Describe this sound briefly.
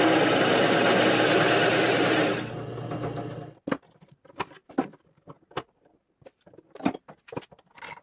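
Drill press running with an adjustable circle cutter boring a hole in plywood.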